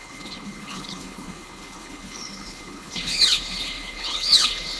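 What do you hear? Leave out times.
Wild birds calling over a faint outdoor background: scattered faint high chirps.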